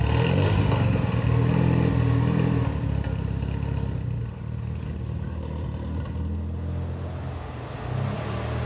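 Mitsubishi Lancer Evolution GSR's turbocharged four-cylinder engine running, its pitch rising and falling a few times.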